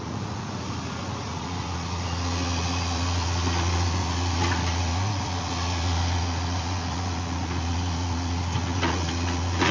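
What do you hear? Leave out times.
Kobelco excavator's diesel engine running steadily with a low drone, with a few short knocks from the machine.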